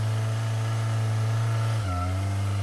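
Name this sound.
motorcycle engine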